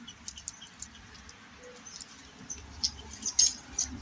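Coca-Cola foaming up out of the bottle's neck after Mentos are dropped in, heard as a fizzing crackle of small, sharp pops that builds about three seconds in. Wind buffets the microphone with a low rumble.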